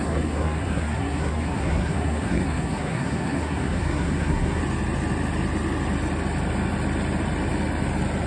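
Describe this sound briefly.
Allis-Chalmers 185 tractor engine running at a steady speed.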